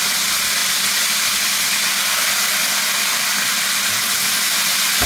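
Breaded chicken breasts deep-frying in hot oil, a steady sizzle as the pieces are turned over with tongs. A few soft knocks near the end.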